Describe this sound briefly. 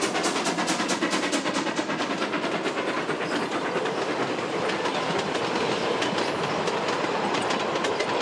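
Narrow-gauge steam train running past, with a steady rapid clicking from the wheels.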